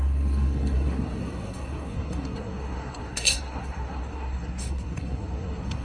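Cockle shells clicking as they are pried apart by hand and set down on a ceramic plate, a few sharp clicks over a steady low rumble that is loudest near the start.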